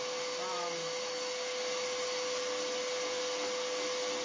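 A 14-gallon, 6 hp shop vac runs steadily as dust extraction for a Genmitsu PROVerXL CNC router. Under it the router's spindle turns with a steady whine as its bit cuts into a pine board.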